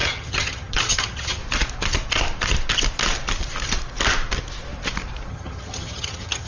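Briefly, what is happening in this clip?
A deck of Abraham-Hicks oracle cards being shuffled hand to hand.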